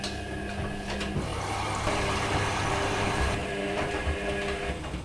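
Candy GrandÓ GO145 front-loading washing machine tumbling wet laundry in its main wash: a steady motor hum that stops just before one and a half seconds in, then a rush of water and wet laundry splashing in the drum, loudest for a second and a half in the middle.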